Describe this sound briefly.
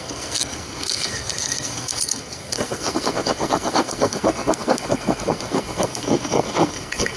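Pet rats scratching and rustling in the bedding of a duvet and pillows: a few sharp clicks.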